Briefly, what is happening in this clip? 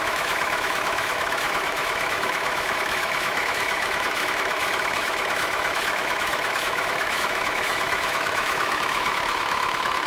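MTZ-80 tractor's four-cylinder diesel engine idling steadily.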